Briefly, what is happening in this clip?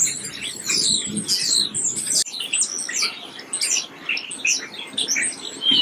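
Small songbirds chirping and twittering: a dense stream of high, thin, quick calls, several birds overlapping one another.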